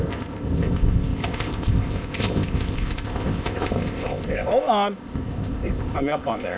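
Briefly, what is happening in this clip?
A small fishing boat's outboard motor running steadily with a low hum, under wind noise on the microphone. Short bits of voice come through now and then.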